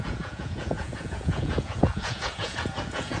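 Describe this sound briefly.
SECR O1 class 0-6-0 steam locomotive No. 65 working a short goods train on the approach: a quick run of exhaust beats with steam hiss and the rattle of wagons on the rails, growing louder as it nears.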